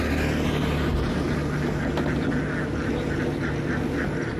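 A crowded flock of ducks quacking continuously, many short overlapping calls from birds packed into a truck's slatted cages.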